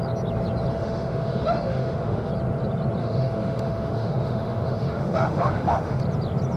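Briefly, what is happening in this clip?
ATR 42-600 turboprop airliner taxiing, its two Pratt & Whitney PW127 turboprops running at a steady hum with a thin whining tone.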